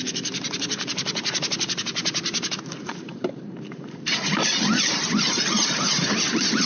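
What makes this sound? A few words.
drill brush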